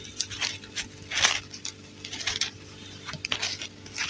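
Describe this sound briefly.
Plastic toy dolls and their clothes handled close to the microphone: irregular clicks, taps and rustles of plastic and fabric.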